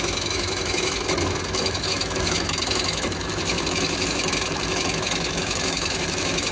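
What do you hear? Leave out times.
Wood lathe running while a hand-held turning chisel cuts along a spinning wooden cylinder: a continuous scraping cut over the motor's hum, with a fast, even chatter.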